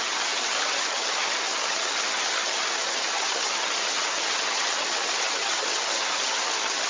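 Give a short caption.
Steady rain falling on pavement: an even, unbroken hiss.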